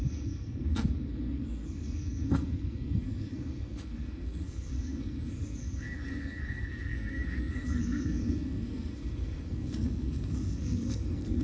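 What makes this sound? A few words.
bird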